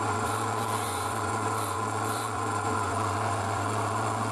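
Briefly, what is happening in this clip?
Small metal clinks of a part being fitted.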